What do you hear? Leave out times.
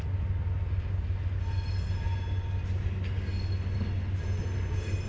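Sangi Railway ED45 electric freight locomotive moving slowly through the yard during coupling work: a steady low rumble.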